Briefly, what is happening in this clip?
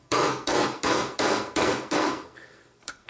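Rapid hammer blows on the steel shafts of a Toyota Corolla manual gearbox's gear pack, tapping the pack down into place.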